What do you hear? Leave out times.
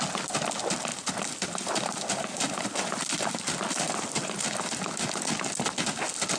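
Quarter Horse mare's hoofbeats on the packed dirt of a round pen as she circles, a steady run of faint, irregular hoof strikes.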